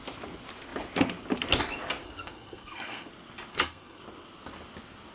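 A wooden interior door being handled and pushed open: a cluster of sharp latch and knob clicks and knocks, a brief falling squeak about three seconds in, and one louder knock after it.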